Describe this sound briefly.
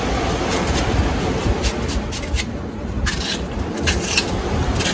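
Kitchen knife slicing through a raw onion held in the hand, a run of short crisp cuts at irregular intervals, over a low rumble.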